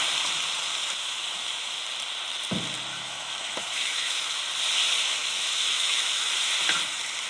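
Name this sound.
frying meat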